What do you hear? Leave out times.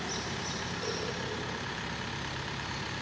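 Engine of a truck-mounted mobile crane running steadily at a constant pitch while it holds a load.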